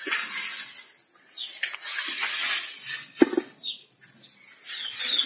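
Small birds chirping in quick high notes, with a sharp knock a little past halfway and a softer one near the end over light handling noise.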